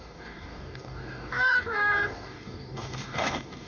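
A short, high-pitched two-part call about one and a half seconds in, then a brief burst of rustling in the leaves and brush near the end as a boy jumps up at a low tree branch.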